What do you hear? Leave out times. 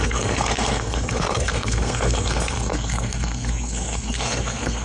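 Several puppies eating from their food together: scattered chewing clicks and snuffling.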